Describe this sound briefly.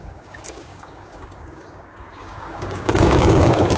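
A flock of homing pigeons taking off from a loft roof in a clatter of wing beats, in two bursts.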